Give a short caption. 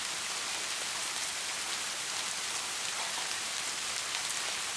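Steady, faint hiss, strongest in the upper range, with scattered faint ticks.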